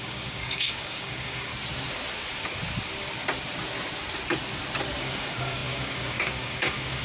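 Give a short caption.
Irregular sharp clicks and ticks of steel wire against a clear plastic container as the wire is threaded and twisted by hand, about eight in all, over a low steady hum.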